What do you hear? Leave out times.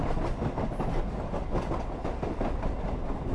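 Electric multiple unit (EMU) suburban train heard from on board, running at speed, with a dense rumble and the wheels clattering over rail joints.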